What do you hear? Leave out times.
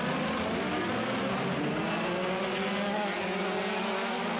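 Open-wheel race car engines revving at high speed, their pitch rising and falling again and again as cars accelerate, shift and pass.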